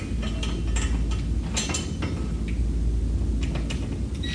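Irregular light clicks and ticks of small hardware being handled: a metal wall cleat, screws and a drill worked at the wall before the first screw goes in.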